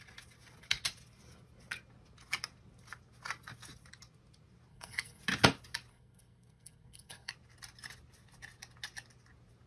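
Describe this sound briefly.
Small irregular clicks and snaps of plastic parts being pried apart with tweezers and handled, as a Microsoft IntelliMouse Optical is taken apart. A few louder snaps stand out.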